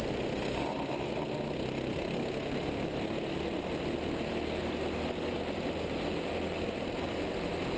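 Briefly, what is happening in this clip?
Racing kart engine running hard, heard from the driver's helmet, its pitch shifting as the kart goes through the corners, under a constant rush of noise.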